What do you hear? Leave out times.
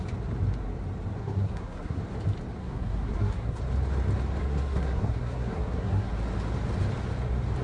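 Car driving through a heavy rainstorm, heard from inside: a steady rush of rain and wind over a low rumble, with a faint patter of drops.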